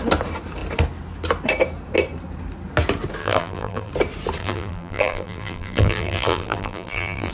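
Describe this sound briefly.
Ceramic canisters, bamboo lids and a bamboo tray being handled and packed into cardboard boxes: irregular clinks, knocks and rustles.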